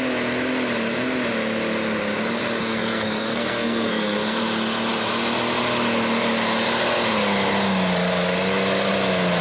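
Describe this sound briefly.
Pro Stock pulling tractor's turbocharged diesel engine running flat out under load while dragging the sled. The engine note is steady.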